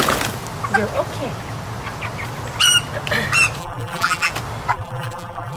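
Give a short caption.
A flock of young Cornish Cross broiler chickens making short, high peeping and squawking calls throughout.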